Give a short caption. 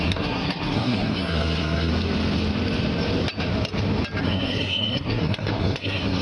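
Busy street traffic.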